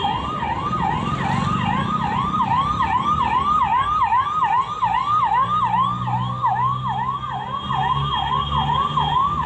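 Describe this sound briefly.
Ambulance siren yelping.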